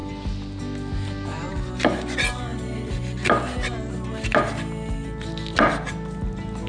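Kitchen knife slicing through a chili-stuffed fish cake roll and striking a wooden cutting board, four cuts about a second apart, the last the loudest.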